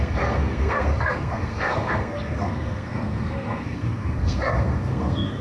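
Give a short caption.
A dog barking, faint.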